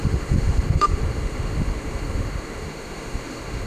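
Low rumble and rustle of handling noise on a handheld phone microphone, with one short sharp click about a second in.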